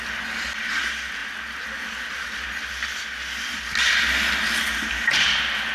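Ice hockey play in a rink: skates scraping the ice steadily, with two sudden sharp sounds about three and a half and five seconds in, each fading over about a second.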